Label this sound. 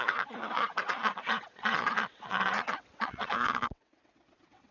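duck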